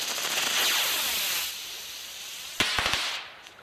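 Novelty firework hissing loudly as it sprays sparks, the hiss easing off after a second or two. About three seconds in comes a sharp crack followed by a quick run of pops.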